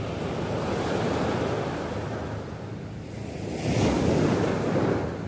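Sea surf breaking and washing up the shore, with wind buffeting the microphone. A larger wave breaks about three and a half seconds in, the loudest part, then its wash fades.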